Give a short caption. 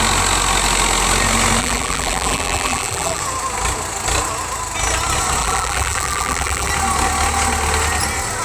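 Belarus tractor's diesel engine running steadily while its front blade pushes soil.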